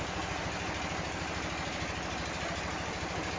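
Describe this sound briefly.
Powered sawmill saw running and cutting lengthwise through a mahogany log as it is pushed through by hand: a loud, steady mechanical noise with a constant hum underneath.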